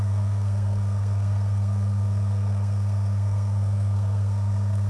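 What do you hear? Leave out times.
Electric motor of a bench Timken-style friction tester running steadily with no load, a loud even hum, during the machine's no-load break-in of its brass test roller.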